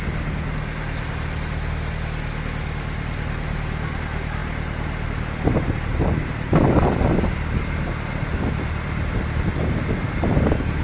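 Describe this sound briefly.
Small boat's engine running steadily under way, with water and wind noise.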